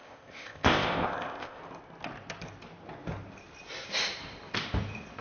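A door slamming about half a second in, with a short echoing decay, followed by two lighter knocks later on.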